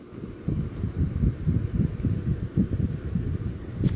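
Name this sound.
rumble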